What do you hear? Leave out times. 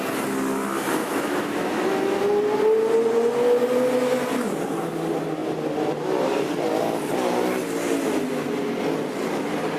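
A stream of motorcycles riding past one after another, a mix of V-twin cruisers and sport bikes, their engines running at low road speed.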